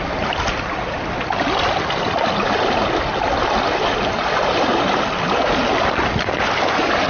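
Shallow river water splashing and sloshing around the legs of people wading across it, over the steady rush of the current, growing louder as they go deeper. A couple of sharp knocks about five and a half seconds in.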